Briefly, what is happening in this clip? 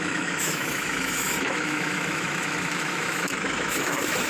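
Diesel engine of a tractor-loader-backhoe running steadily while the backhoe arm digs a small drain.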